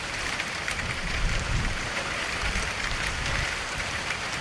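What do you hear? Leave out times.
Thunderstorm: steady rain with rolling thunder.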